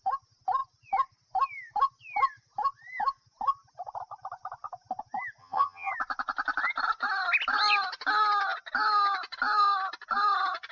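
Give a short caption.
A game bird calling.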